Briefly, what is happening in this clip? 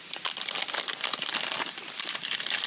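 Crinkling of the plastic sleeve of an MRE flameless ration heater, with the entree pouch inside, as it is handled.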